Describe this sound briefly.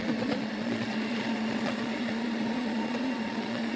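Bosch food processor motor running steadily while bell pepper, onion, olives and mushrooms are pushed through its feed tube onto the slicing disc, with a couple of sharp clicks.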